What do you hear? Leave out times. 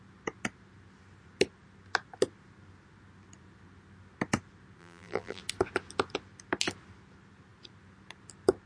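Typing on a computer keyboard: faint, sharp key clicks, some single and some in quick clusters, with pauses between them.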